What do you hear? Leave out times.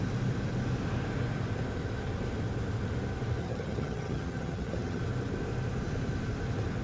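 Textile mill machinery running: spinning and winding frames giving a steady, dense mechanical din with a low hum and a thin, constant high whine.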